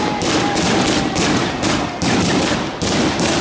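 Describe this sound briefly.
Funke Blodtorst firework cake firing a rapid volley.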